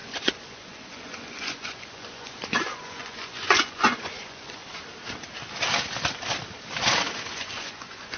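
Knife blade shaving thin curls down a wooden stick to make a feather stick: faint, short scraping strokes, roughly one a second and irregular.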